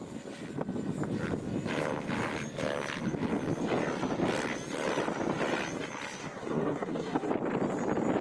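Radio-controlled HK600 600-size helicopter flying hard, its rotor blades whooshing and swelling and fading in loudness with each manoeuvre, over a thin high whine that wavers in pitch.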